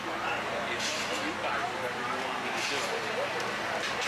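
Background chatter of people in a busy race pit, over a steady outdoor noise, with two short hissing bursts, about a second in and near the end of the third second.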